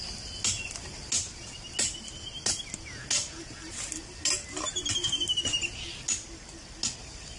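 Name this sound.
bamboo chopping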